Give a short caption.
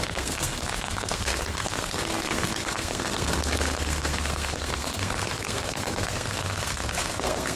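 Rain pattering steadily on a surface: a dense, even crackle of small drops.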